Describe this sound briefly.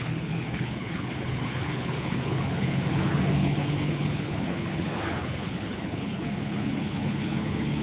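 Motor vehicle engines running, a steady low hum that swells and fades several times.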